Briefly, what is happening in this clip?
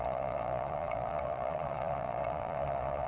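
Steady rushing road and wind noise of a touring bicycle riding along a paved highway, picked up by a handlebar-mounted camera.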